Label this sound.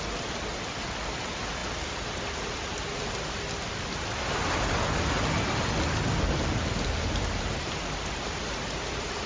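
ambient noise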